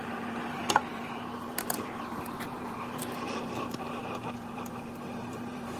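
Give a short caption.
Torch flame hissing steadily as copper refrigerant lines are heated off a refrigerator compressor, over a constant low hum. Scattered sharp metallic clicks and taps from tools and tubing.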